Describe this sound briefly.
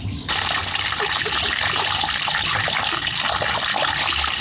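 A stream of water from a garden hose splashing onto chunks of raw meat on a metal tray as they are rinsed by hand.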